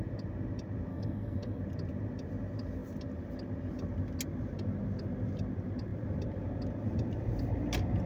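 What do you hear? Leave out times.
Car interior: steady engine and tyre rumble of a car driving along.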